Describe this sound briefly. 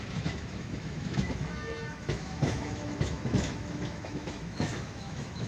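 A train running along the track, heard from aboard, its wheels clacking irregularly over rail joints and points.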